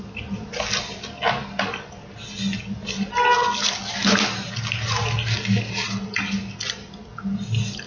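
A person chewing a mouthful of cheeseburger close to the microphone: irregular wet smacking and squishing mouth sounds.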